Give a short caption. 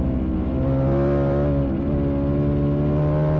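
Onboard sound of a Ducati Panigale V4 R's V4 engine at full race pace, revs sweeping up and falling away again and again through the corners.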